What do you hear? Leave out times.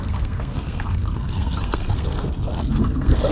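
Sea water sloshing against rocks and a hooked sea bass splashing at the surface, over a steady low rumble of wind on the microphone.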